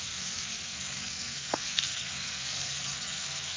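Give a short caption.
Raw lamb chops and T-bone steak sizzling in a hot ridged grill pan.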